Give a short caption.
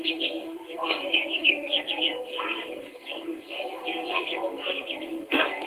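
Birds calling throughout.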